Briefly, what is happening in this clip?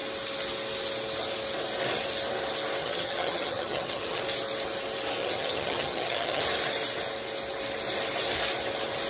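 Vacmaster vacuum cleaner running, its plastic wand sucking small buttons, coins and ring-pull tabs that clatter and crunch up the tube.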